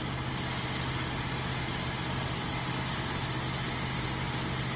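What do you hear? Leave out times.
Machinery running steadily: a constant low hum with an even hiss over it, without change or pauses.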